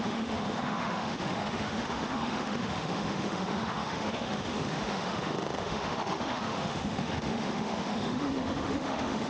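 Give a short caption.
Boeing MH-139A Grey Wolf helicopter's twin turboshaft engines and main rotor running steadily as it goes from the runway into a low hover. A high, steady turbine whine sits over the rotor noise.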